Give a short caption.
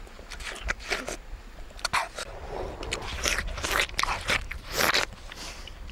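A person biting into and eating juicy watermelon.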